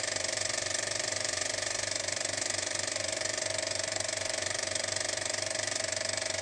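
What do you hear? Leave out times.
A steady mechanical whir with a very rapid, even flutter and a held mid-pitched tone, unchanging throughout.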